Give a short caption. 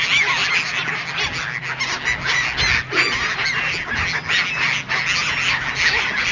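A large feeding flock of gulls, herring gulls among them, cackling and yelling over one another in a continuous din of overlapping cries as they feast on a swarm of krill at the surface.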